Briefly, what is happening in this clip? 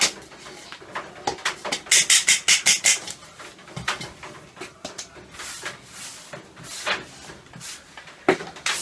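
Quick taps on a plastic blender chopper bowl to knock ground dried-krill powder out into a jar.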